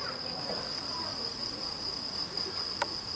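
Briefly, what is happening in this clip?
Insects chirring in one steady, unbroken high-pitched drone.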